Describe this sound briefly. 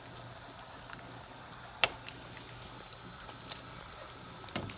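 Pieces of cooked blood going into a pot of soup: quiet liquid sounds and a utensil knocking against the pot.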